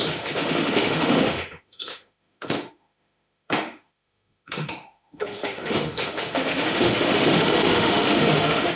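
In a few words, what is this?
sewing machine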